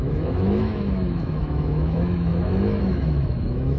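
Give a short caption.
A convertible sports car's engine revving up and down over and over.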